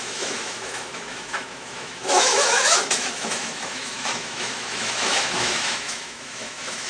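Zipper of a wet membrane windstopper hunting jacket being pulled open, one rasp about two seconds in, followed by the rustle of the jacket's fabric as it is opened and pulled off.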